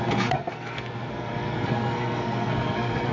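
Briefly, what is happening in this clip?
BlendJet portable blender motor running steadily, its blades churning chicken salad mix as the jar is tipped.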